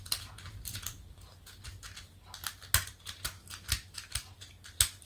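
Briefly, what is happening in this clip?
Lock picking: a half-diamond pick scraping and clicking against the pins inside a Burg Wachter Sapphire laminated steel padlock, picking the pins singly and raking.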